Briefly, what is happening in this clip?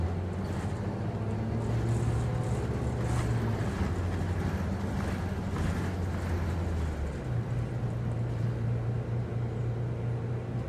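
Orion VII city bus's diesel engine heard from inside the cabin, idling steadily while the bus stands still.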